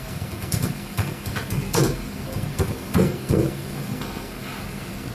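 Typing on a computer keyboard, a scatter of key clicks with a few heavier taps, then two mouse clicks near the end, over a faint low hum.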